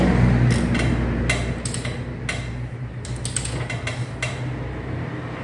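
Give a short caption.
Ratchet wrench clicking in short runs as a socket winds bolts tight, over a steady low hum.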